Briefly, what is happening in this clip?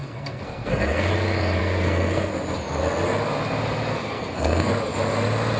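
Diesel engine of a DAF trial truck working hard under load on a steep climb.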